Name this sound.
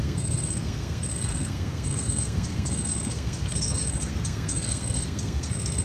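insect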